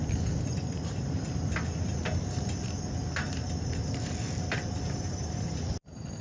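Crickets trilling steadily at night over a low rush of wind and tyre noise from a moving bicycle, with a few faint clicks. The sound cuts out almost completely for a moment about six seconds in.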